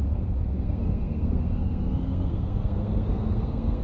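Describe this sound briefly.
Triumph Tiger 800's three-cylinder engine under way.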